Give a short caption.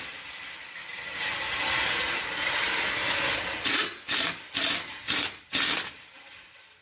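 Pneumatic impact wrench on an air hose, run in short bursts on the nuts of a diesel engine's cylinder head: about fourteen bursts in clusters of two to six, with a steady hiss between them.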